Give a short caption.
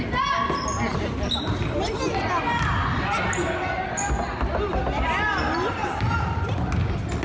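Basketball dribbling and bouncing on a hardwood gym floor during play, with sharp knocks, over the steady chatter and shouts of spectators and players.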